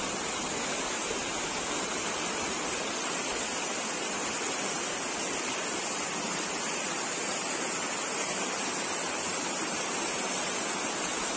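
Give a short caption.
Shallow, rocky mountain river rushing over stones and through a small cascade, a steady rush of white water.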